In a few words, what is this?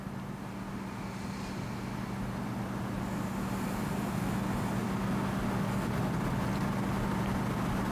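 background noise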